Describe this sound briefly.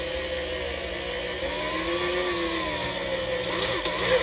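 Corded DeWalt drill with a step drill bit cutting a hole into an aluminium charge pipe, its motor whine wavering as the speed changes.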